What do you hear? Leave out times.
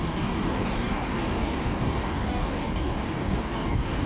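Floodwater rushing through a dam's open spillway gates, a loud steady roar of falling and churning water.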